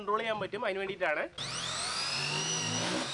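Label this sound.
electric drill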